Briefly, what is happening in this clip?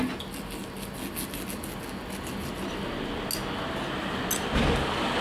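Steak knife sawing back and forth through a pork steak and scraping on the plate, with sharp clicks of cutlery against the plate.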